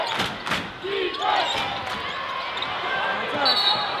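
Basketball game sounds in an arena: a few thuds of a basketball bouncing in the first second and short sneaker squeaks on the court, over a murmur of crowd voices.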